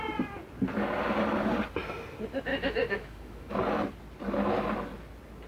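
Goat being milked by hand: jets of milk hiss into a part-filled bucket in bursts, one after another. A goat bleats briefly at the start, and again with a quavering bleat about two and a half seconds in.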